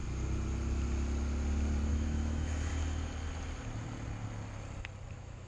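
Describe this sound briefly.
Honda CRF150L's single-cylinder four-stroke engine running as the bike is ridden, heard on board.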